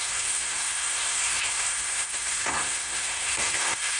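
Tomato and onion chunks sizzling steadily in butter in a metal pan, while a metal spatula stirs and scrapes them a few times.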